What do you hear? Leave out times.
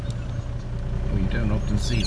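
Vehicle engine idling steadily.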